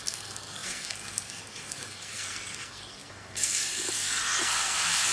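Crepe batter hitting a hot saj griddle over wood embers, breaking into a loud, steady sizzling hiss about three seconds in. Before that, fainter sizzling and light ticks as the griddle is wiped with fat.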